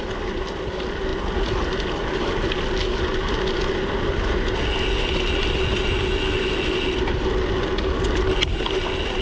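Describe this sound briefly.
Bicycle riding along a road.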